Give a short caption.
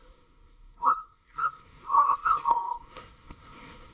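A man whistling a slow tune of short gliding notes, with scattered small clicks and clinks of a glass bottle and glass as beer is poured.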